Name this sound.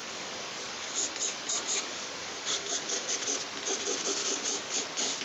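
pencil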